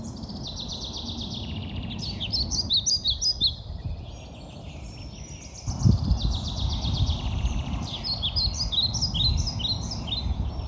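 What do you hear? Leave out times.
Small birds chirping and trilling.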